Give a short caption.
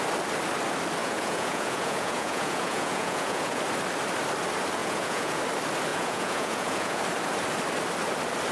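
Small cascade on a mountain headwater stream pouring over boulders into a pool: a steady, even rush of water.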